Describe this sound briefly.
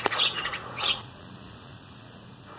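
Recorded sparrow chirps played from an animal-sounds app through a device's small speaker: two bursts of short, high chirps.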